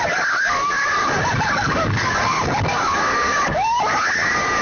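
Several roller coaster riders screaming, with long held screams, over loud rushing wind noise on the microphone from the ride's speed.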